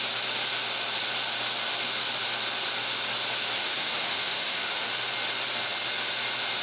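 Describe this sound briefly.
Table saw fitted with a Tenonizer TC 300 tenon cutter, cutting a square-shoulder tenon on a rotating log: a steady saw-through-wood noise.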